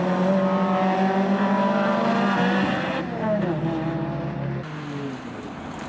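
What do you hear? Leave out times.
Toyota Celica's four-cylinder engine being driven hard, revving up and falling away over and over as it accelerates out of and brakes into corners. The sound breaks off abruptly a few times as the shot changes.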